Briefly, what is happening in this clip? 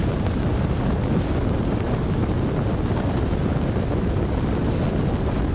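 Steady low rumble of a car driving along: road and wind noise, even throughout.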